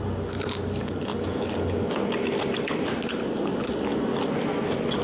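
A person chewing a mouthful of fresh green herbs and chicken close to the microphone: soft, irregular crisp clicks and crunches throughout.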